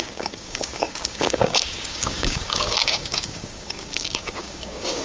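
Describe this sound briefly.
Close-up chewing and biting of a chicken-breast shawarma wrapped in lavash, with many small irregular clicks from the mouth and the paper napkin. A few louder knocks stand out.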